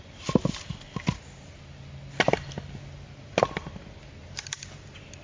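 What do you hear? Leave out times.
Batoning with a Ka-Bar Becker BK2 knife, its thick 1095 carbon-steel blade driven through a log by blows from a wooden branch. About a dozen sharp wooden knocks come at an irregular pace, some in quick pairs or clusters, as the log is split into pieces.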